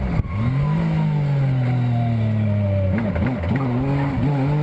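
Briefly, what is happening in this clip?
Legends race car's Yamaha four-cylinder motorcycle engine heard from inside the cockpit on track, its pitch climbing and falling again and again as the car accelerates and slows through the corners.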